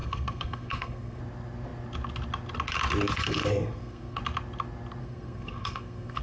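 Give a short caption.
Typing on a computer keyboard: key clicks in irregular runs and pauses, over a steady low hum.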